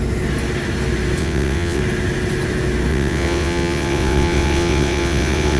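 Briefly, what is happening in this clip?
An engine running steadily, with a constant low hum and rumble.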